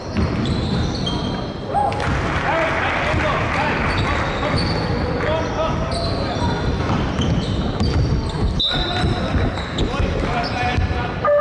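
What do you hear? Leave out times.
Basketball game on a hardwood gym floor: the ball bouncing, with many short, high-pitched squeaks of sneakers on the court and players and spectators calling out, all echoing in a large hall.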